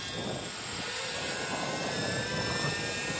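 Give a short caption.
Thunder Tiger Raptor radio-controlled model helicopter in flight: a steady high whine from its engine and rotor that bends slightly in pitch as it manoeuvres.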